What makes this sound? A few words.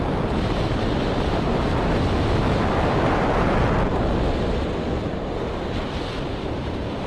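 wind noise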